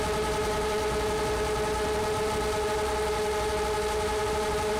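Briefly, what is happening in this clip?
FPV quadcopter's brushless motors and propellers in flight: a steady whine of several held tones that does not change, over a low wind rumble on the onboard camera's microphone.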